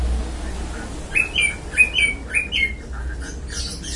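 A quick run of about six short, high chirps, each falling in pitch, around the middle, over a steady low hum.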